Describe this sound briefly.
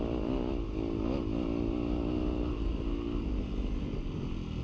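Yamaha WR250F's single-cylinder four-stroke engine ridden off-road.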